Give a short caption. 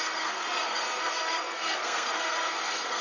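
Electric hand planer running and cutting a maple cue-shaft blank, shaving it from square towards round in long strokes with a light cut.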